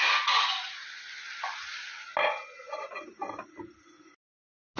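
Elephant foot yam curry sizzling in a kadai, with sharp metal clanks as a lid and utensils are handled on the pan. After a short dead break near the end, a loud steady sizzle starts.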